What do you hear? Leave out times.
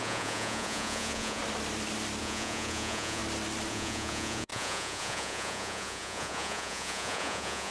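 A motorboat under way: a steady engine drone under a rush of wind and water.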